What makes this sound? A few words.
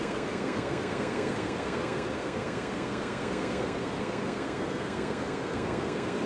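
rain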